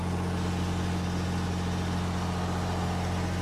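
Miller 400D diesel welder generator running steadily under full load, about 53 amps on one leg against its 50-amp continuous rating: a constant low drone and hum.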